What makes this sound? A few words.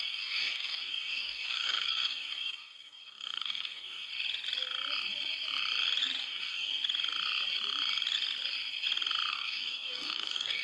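frogs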